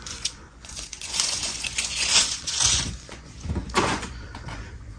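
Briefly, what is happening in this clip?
Plastic protective bag of a television crinkling and rustling in irregular bursts as it is handled.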